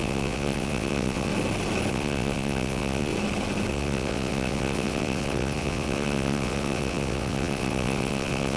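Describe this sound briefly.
Seaplane's propeller engine droning steadily at takeoff power, heard inside the cabin, over the hiss of water spray thrown up by the floats.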